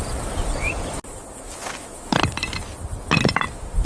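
A few sharp knocks and clinks on stony ground: a wooden walking stick being planted and feet stepping on gravel. There is one pair about two and a half seconds in and a quick run of them just past three seconds. Before that, faint open-air ambience with a brief bird chirp cuts out about a second in.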